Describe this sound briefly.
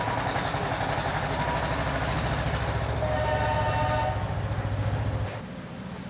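Narrow-gauge steam locomotive running with its train, a steady rhythmic beat of wheels and exhaust that builds in loudness.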